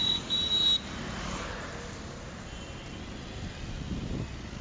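Road traffic passing close by: cars and motorcycles going past one after another, swelling as each passes. A brief high-pitched horn-like tone sounds in the first second.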